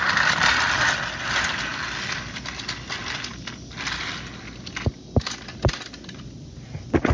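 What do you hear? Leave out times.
Battery-powered toy R160 subway train running on plastic track. Its small motor and gears whir steadily.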